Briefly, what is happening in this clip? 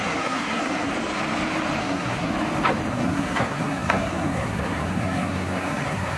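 Hovertravel 'Island Flyer' hovercraft running past: a steady engine-and-fan hum under a rush of air and spray, with wind buffeting the microphone.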